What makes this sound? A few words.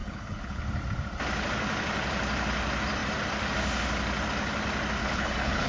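fire truck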